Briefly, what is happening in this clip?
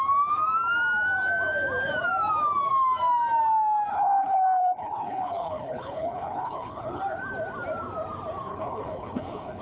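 Vehicle siren wailing, its pitch sweeping up and down.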